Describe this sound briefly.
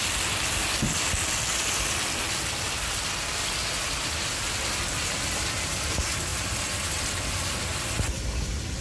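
Chicken and ginger sizzling in a wok with a steady hiss.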